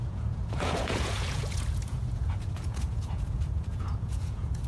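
An otter diving under the surface of a pond, with one short splash about a second in.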